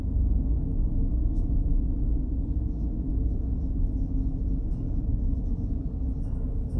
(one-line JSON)
{"title": "Lokvica, Miren, Slovenia - Electric tower in the wind with contact microphone.", "date": "2020-12-27 11:02:00", "description": "Electric tower in the wind with contact microphone.\nRecorded with MixPre II and AKG C411, 60Hz HPF, denoise.", "latitude": "45.88", "longitude": "13.60", "altitude": "230", "timezone": "Europe/Ljubljana"}